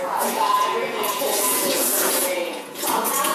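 People eating noodles from bowls: utensils clicking against the dishes, with low mumbled voices and reactions to the spicy food.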